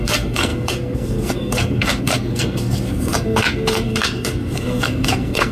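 A deck of tarot cards shuffled by hand, the cards snapping against each other in a quick, irregular run of clicks.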